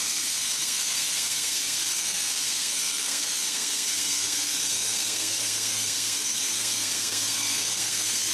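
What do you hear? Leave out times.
Laser cutting machine cutting metal plate: a steady, loud hiss of the assist-gas jet blasting through the cutting nozzle into the kerf.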